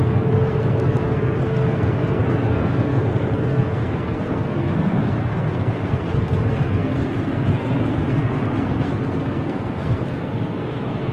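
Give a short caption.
Airbus A330-200F freighter's twin jet engines running, a steady loud rush of noise with a thin whine held nearly level and sagging slightly in pitch.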